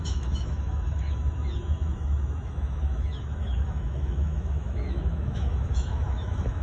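Low steady hum, with faint short chirps of small birds now and then.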